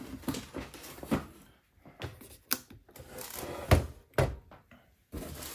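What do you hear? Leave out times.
Handling noise.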